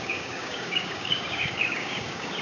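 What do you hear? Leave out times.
Small birds chirping and twittering over a faint, uneven low rumble.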